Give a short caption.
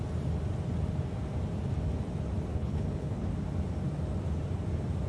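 Wind buffeting the microphone: a steady, flickering low rumble with a faint steady hum above it.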